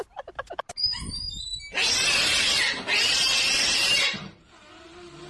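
A cat hissing, two long loud hisses back to back, followed by a faint low growl.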